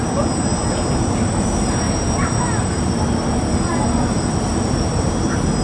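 F450 quadcopter's brushless motors and propellers buzzing in flight: a steady high whine over a continuous hum.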